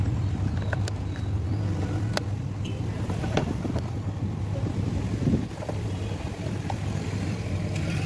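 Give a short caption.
Steady low engine hum with scattered sharp clicks and taps of a screwdriver and plastic trim being worked at a car's steering column.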